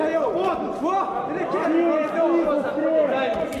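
Men's voices talking and calling out, with a louder, closer voice starting just before the end.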